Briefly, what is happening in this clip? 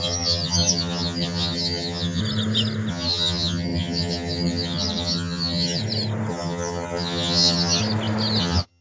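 A brood of week-old chicks peeping continuously, many short high chirps overlapping, over a steady low hum.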